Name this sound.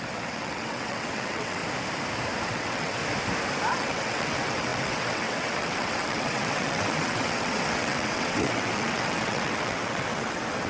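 stream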